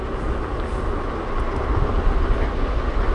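NIU KQi 2 Pro electric kick scooter riding over a rough path: a steady low rumble and rattle from its 10-inch tubeless tyres and frame, mixed with wind on the microphone, growing a little louder in the second half.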